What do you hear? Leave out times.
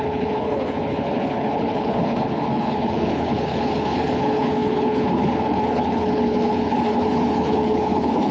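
Heavy diesel engines of concrete mixer trucks and a concrete boom pump running steadily under load, with a sustained droning tone that gets gradually louder.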